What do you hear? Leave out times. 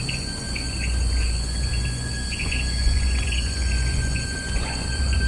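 Tropical forest insect chorus: several steady high-pitched insect drones with irregular chirping calls over them, and a low rumble underneath.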